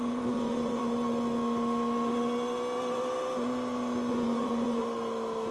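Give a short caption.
Yamaha YZF-R6's 599 cc inline-four running through an Akrapovic megaphone slip-on exhaust at road speed.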